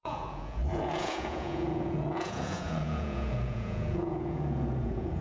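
Ford F-150 3.5 L V6 engine running and being revved up in several surges, with a strong, dry knock from the lower rear side of the block that the mechanic traces to a broken piston skirt.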